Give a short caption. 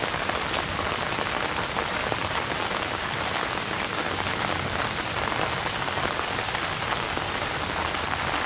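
Steady rain falling on the leaves of an apple tree, an even hiss of drops.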